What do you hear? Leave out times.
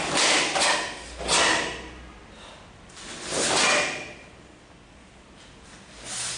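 Karate kata Suparinpei being performed.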